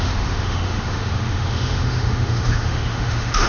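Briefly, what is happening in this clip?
Steady low rumble of distant road traffic.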